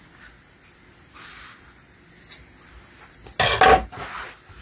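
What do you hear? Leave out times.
Scissors snipping through heavy denim in a series of separate short cuts.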